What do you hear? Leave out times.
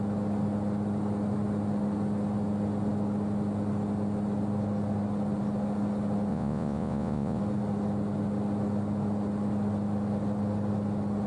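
Airplane engines droning steadily in flight, heard from inside the passenger cabin: a constant loud low hum with no change in pitch.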